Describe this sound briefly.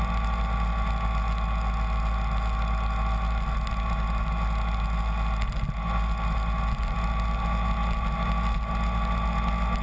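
Kawasaki Ninja 250 motorcycle engine running at a steady cruise, its note barely changing, under heavy wind rush on the bike-mounted microphone.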